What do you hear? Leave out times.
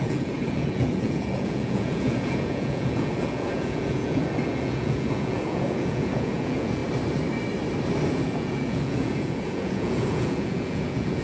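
A passenger express train passes close by.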